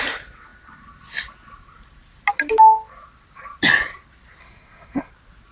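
Three short puffs of breath, in time with a boy's push-ups. About two seconds in, a few sharp clicks run into a short bright ding, the loudest sound.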